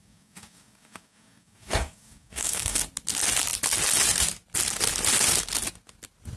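Packaging crinkling and rustling in several loud bursts as a pack of socks is handled and opened, after a near-silent start broken by a single sharp click.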